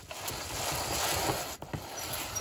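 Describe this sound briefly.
Manual meat grinder crushing dry chocolate cereal balls and cornflakes: a steady, dense crunching and crackling with sharper cracks here and there.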